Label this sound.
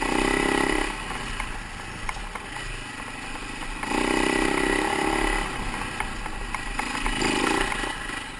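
dirt bike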